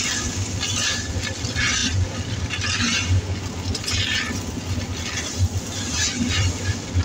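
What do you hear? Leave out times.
A plastic spatula stirring and tossing spaghetti with meat sauce in a nonstick frying pan.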